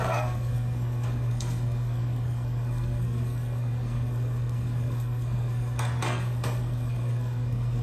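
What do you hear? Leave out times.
Steady low hum of a kitchen.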